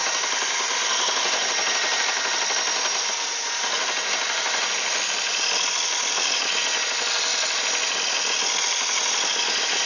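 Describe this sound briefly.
An axe blade being ground on a motor-driven sharpening jig at low speed. The grinding hiss is steady, with a high whine that wavers up and down as the blade works across the abrasive.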